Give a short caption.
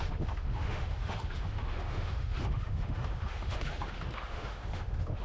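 Strong wind buffeting the microphone as a steady low rumble, with choppy lake water splashing and lapping irregularly against a kayak's hull.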